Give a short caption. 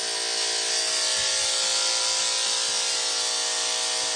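Corded electric dog-grooming clippers running with a steady buzz while trimming the fur on a small dog's front paw.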